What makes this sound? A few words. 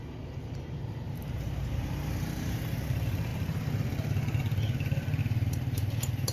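vehicle engine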